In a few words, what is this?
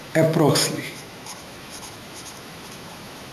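pen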